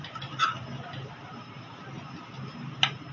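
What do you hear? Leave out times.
Steel spoon and pan clinking against a steel plate while roasted desiccated coconut is scraped out of the pan, a handful of separate clinks that ring briefly.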